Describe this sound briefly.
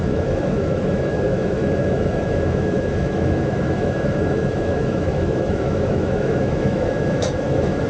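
Foundry melting furnace's burner running with a steady rushing noise and a faint steady whine.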